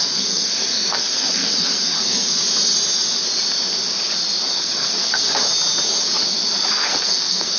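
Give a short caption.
Steady high-pitched chorus of insects, with low rustling from people moving through garden plants.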